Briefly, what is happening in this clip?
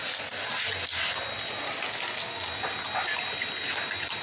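Asian palm civet crunching dry cat-food kibble: irregular sharp crunches and clicks.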